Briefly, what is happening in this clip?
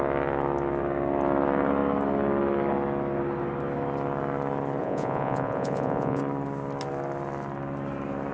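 B-1B Lancer's four turbofan jet engines running during its landing roll on the runway: a steady buzzing jet tone with a sweeping, phasing whoosh, slowly fading.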